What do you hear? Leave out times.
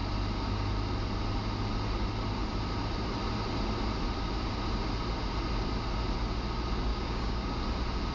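Steady engine and tyre noise of a car driving on a snow-covered road, heard from inside the cabin.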